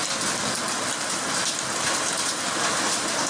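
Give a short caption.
Storm downpour of rain and hail pelting down steadily, a dense hiss of countless small impacts on surfaces.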